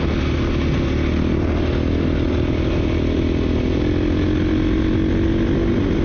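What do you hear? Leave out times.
Single-cylinder dirt bike engine running under way at steady trail speed, its revs wavering slightly up and down.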